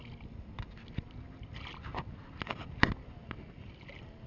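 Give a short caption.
Distant jet ski engine droning steadily, its pitch dipping and rising a little with the throttle.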